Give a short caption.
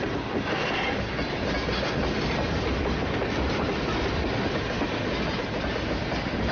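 Freight train of tank cars rolling past at steady speed: a loud, steady wheel-on-rail noise with the clatter of the cars.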